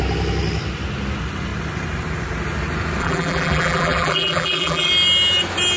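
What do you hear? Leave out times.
Diesel tractor engines running steadily as a procession of tractors drives past.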